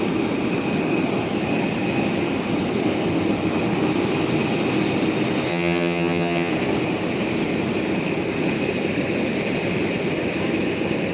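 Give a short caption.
Steady whine and rumble of jet aircraft turbines, several thin high whistling tones over a low hum, running unchanged throughout.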